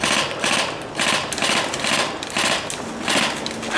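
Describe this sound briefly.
Short rustling and crunching sounds close to the microphone, like a player moving through long grass and brushing foliage, with gear and clothing rustling.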